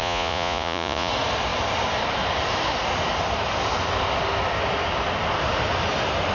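Jet airliner's engines running: a steady rushing noise that holds level, with no clear rise or fall.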